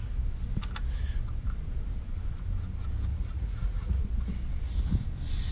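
A few light metallic clicks and short scrapes as scope rings are shifted along a rifle's rail, over a steady low hum.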